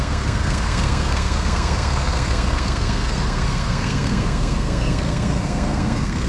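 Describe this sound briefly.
Motor vehicle engines running in a slow queue of traffic: a steady low engine rumble with traffic noise around it.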